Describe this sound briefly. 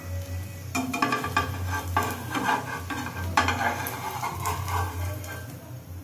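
Egg-coated bread sandwich sizzling in hot oil in a nonstick frying pan.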